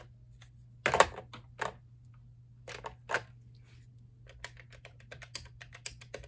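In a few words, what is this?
telephone handset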